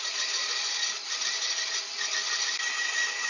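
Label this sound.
band saw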